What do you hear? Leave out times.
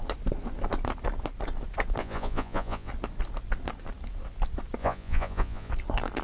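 Close-miked eating of chocolate-coated ice cream and crunchy nut-covered chocolate treats: many crisp bites and crunches, with chewing between them.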